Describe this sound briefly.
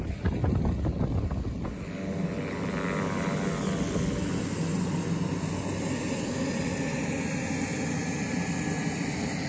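Propeller plane's engines running as it taxis away down the runway, a steady drone that eases slowly as it moves off.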